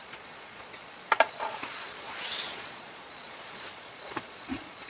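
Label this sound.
cricket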